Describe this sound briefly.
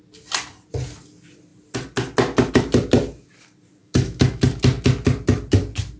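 Hard plastic toy pieces clattering and knocking together as hands pick up and move them across a table, in repeated bursts of quick clicks with short stretches of scraping.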